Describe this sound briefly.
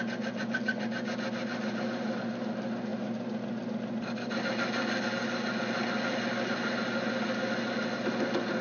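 South Bend 9-inch belt-driven metal lathe running with a steady hum.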